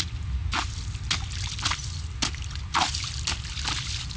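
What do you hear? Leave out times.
Shoes splashing through a shallow rain puddle on asphalt.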